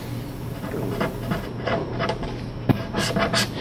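Pen writing on paper, faint scratching strokes, with one sharper tick about three seconds in.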